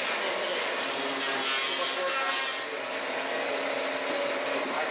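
Benchtop table saw running, its blade cutting through a wooden trim board with a steady noisy whir.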